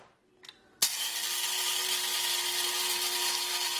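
Krups electric blade coffee grinder grinding coffee beans: it starts abruptly about a second in and runs for about three seconds as a loud, steady whir with a steady hum.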